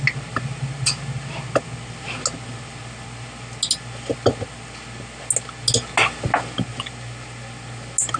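Computer mouse clicks: about ten short, sharp clicks at uneven spacing, some in quick pairs, over a faint low hum.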